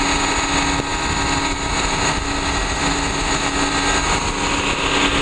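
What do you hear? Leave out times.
Sea tractor's engine running steadily, a constant hum under a loud rushing noise of surf and spray around the vehicle.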